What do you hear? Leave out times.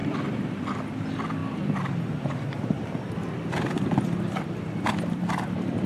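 Horse cantering on sand arena footing.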